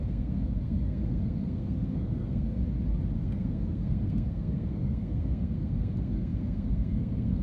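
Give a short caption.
Steady low cabin rumble inside an Airbus A320neo descending on final approach with flaps out, with a faint steady hum running underneath.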